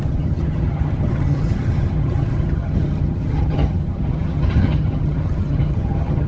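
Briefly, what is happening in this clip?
Running noise of a JR commuter train heard from inside the carriage: a steady low rumble of wheels on rails, with scattered faint clicks and rattles.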